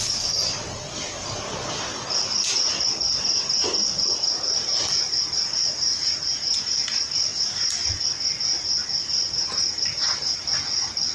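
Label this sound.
insect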